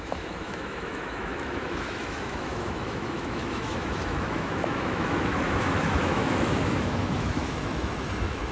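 Road traffic: a vehicle's engine and tyre noise on a wet street, growing gradually louder as it approaches. A few low thumps come near the end.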